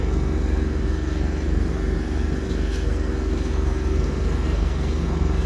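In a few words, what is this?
engine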